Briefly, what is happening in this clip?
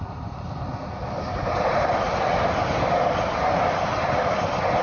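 SNCF passenger train passing close by.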